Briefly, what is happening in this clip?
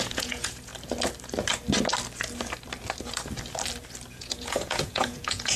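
Homemade sticky slime being kneaded and squished by hand, giving a run of irregular wet clicks and crackles.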